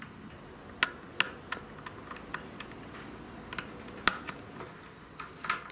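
Small, irregular clicks and taps of a stainless steel watch buckle, spring pin and wooden strap links being handled and fitted together, with the sharpest clicks about one and four seconds in.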